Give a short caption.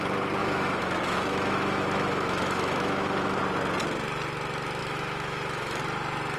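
John Deere walk-behind rotary mower's petrol engine running steadily at full throttle.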